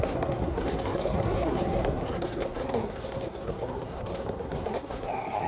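Tyres of an electric hub-motor pedal quad crunching and sliding over loose gravel as it spins in tight turns, a steady gritty rush full of small clicks. A short rising tone comes in near the end.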